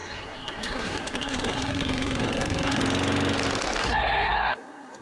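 An engine running and growing steadily louder over about four seconds, then cut off suddenly about four and a half seconds in. Light bird chirps are heard at the start.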